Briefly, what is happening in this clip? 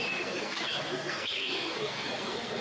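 Wild birds chirping in the surrounding trees.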